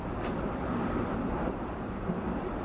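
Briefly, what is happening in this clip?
Penang Hill Railway funicular car running along its rails, heard from inside the car: a steady rolling rumble with a few faint clicks.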